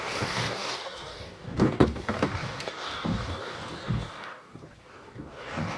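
Wind buffeting the microphone and water against the hull of a small fishing boat at anchor, with a few sharp knocks about one and a half to two seconds in.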